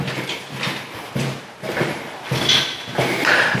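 Footsteps walking along a hard corridor floor, with light knocks and a rattle from an aluminium step ladder being carried.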